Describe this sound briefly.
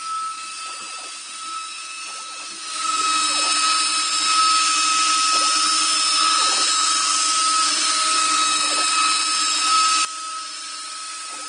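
CNC router spindle running with a steady high whine, turning an up-spiral bit to surface an oak end-grain chopping board.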